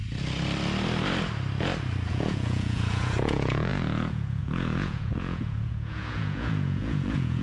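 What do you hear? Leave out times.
Dirt bike engine running and revving up and down while riding single track, with repeated short bursts of scraping and clatter.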